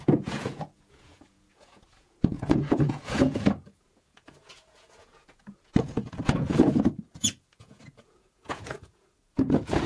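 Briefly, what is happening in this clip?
Wooden storage boxes slid into and out of their wall-cabinet compartments.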